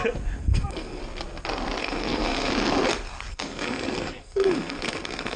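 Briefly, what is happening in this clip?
Small skate wheels rolling over tarmac and paving, a continuous rough rumble with wind on the microphone, broken by a few sharp clacks.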